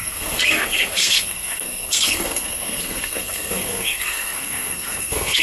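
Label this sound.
budgerigar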